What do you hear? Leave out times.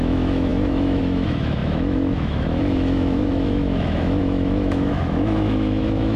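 Off-road dirt bike engine, loud and close, revving up and falling back again and again.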